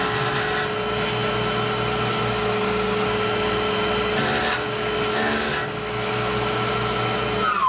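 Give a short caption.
Tormach PCNC 1100 CNC mill's spindle running steadily with a half-inch end mill cutting an aluminum pocket under flood coolant. The steady whine carries a hiss of cutting and coolant that swells several times as the tool bites harder into the metal.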